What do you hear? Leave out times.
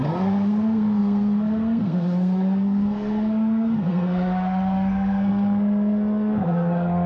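Rally cars driven flat out on a tarmac special stage. The engine note climbs and drops back again and again as the driver shifts up through the gears, with short lifts off the throttle in between.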